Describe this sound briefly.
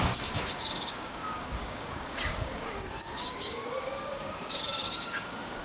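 Blue tits calling, with short high chirps in quick runs throughout.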